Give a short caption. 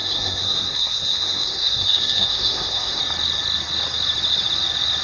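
Crickets chirping in a steady, pulsing chorus.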